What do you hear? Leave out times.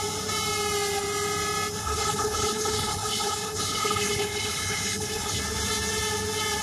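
CNC router spindle running with a steady whine as its small carving bit mills a relief pattern into a wooden panel, over an even hiss of cutting.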